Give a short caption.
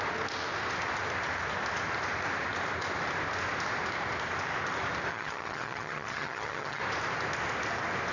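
A crowd applauding.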